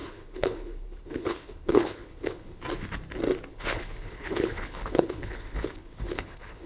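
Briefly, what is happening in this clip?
Close-miked crunching and chewing of a crumbly green food eaten by the spoonful.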